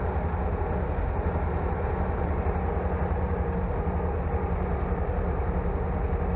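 Old tractor's engine running steadily as it drives along, heard from inside the cab.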